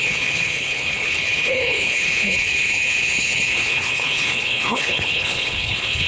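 A faint, steady chorus of insects such as crickets buzzing in the grass, with a few soft knocks near the end.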